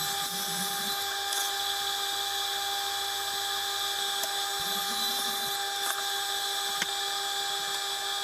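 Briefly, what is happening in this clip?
Table saw running steadily with its overarm guard's dust extraction, as wood panels are fed through and cut one after another.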